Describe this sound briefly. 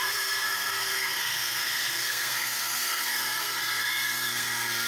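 Abrasive cut-off wheels cutting steel.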